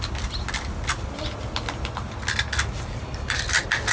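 Small plastic clicks and rattles of a hand-wound flashlight being handled and its button pressed, with a quick run of clicks near the end.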